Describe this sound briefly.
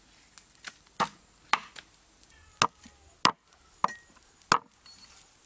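Knife strikes on a round wooden cutting board as garlic, lemongrass and other soup aromatics are chopped: single sharp knocks at irregular intervals, sometimes two or three close together.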